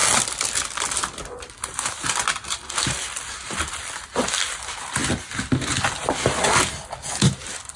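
Plastic packaging and a folded diamond-painting canvas with its clear protective film crinkling and rustling as they are handled and opened out, with many small crackles and one sharp, louder crack near the end.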